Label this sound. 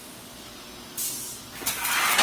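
thermoforming machine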